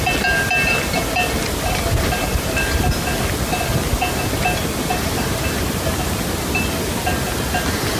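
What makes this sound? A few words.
livestock bell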